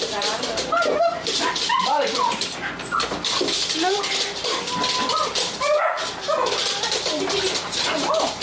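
Two pet dogs whining and yipping excitedly while greeting their returning owner, in many short high whimpers that rise and fall in pitch.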